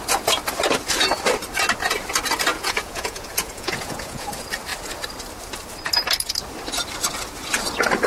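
Clicks and clinks of a screwdriver and metal engine parts being handled and fitted: a quick run of sharp clicks in the first half, sparser later.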